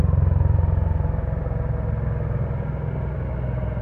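Helicopter rotors beating in a steady low thrum that slowly grows fainter.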